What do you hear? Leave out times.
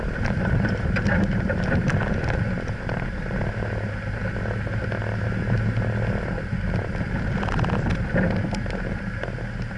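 Off-road 4x4's engine running at low, steady speed while crawling over a loose-stone riverbed, with frequent knocks and rattles from stones under the tyres and the bouncing vehicle.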